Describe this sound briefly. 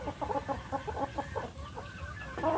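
A flock of chickens clucking and calling throughout.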